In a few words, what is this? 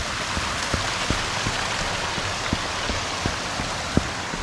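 water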